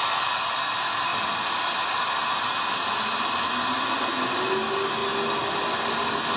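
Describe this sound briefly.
H&H Roberts Topwell TW-50 CNC vertical machining center running a program.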